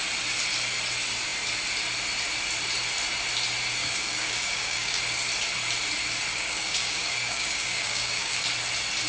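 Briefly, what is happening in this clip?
Shower water running steadily, an even hiss of spray.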